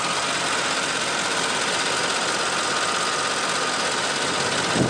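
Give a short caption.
A 2005 Ford F-150's 5.4-litre Triton V8 idling steadily, heard from over the open engine bay, with a few brief knocks.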